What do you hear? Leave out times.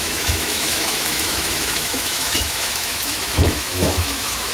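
Chopped onions and tomatoes sizzling steadily in oil on an iron tawa.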